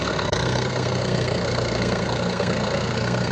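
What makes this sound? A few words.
tractor engine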